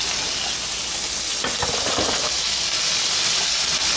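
Chopped onion sizzling in hot bacon grease in a stainless steel skillet, a steady frying hiss. A couple of sharp clicks come about one and a half seconds in and again near the end.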